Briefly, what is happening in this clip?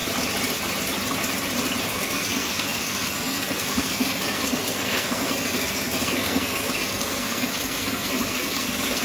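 Saltwater aquarium water circulating: a steady rush of running, splashing water with a low hum under it.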